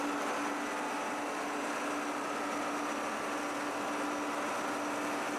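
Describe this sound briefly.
Sea tractor's engine and drive running steadily as it wades through the sea, with water churning around its wheels; a steady loud drive noise with a faint whine.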